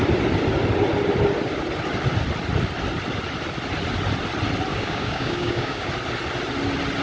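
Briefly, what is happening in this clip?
Steady rushing din of the Bellagio fountain's water jets spraying, mixed with the rumble of street traffic.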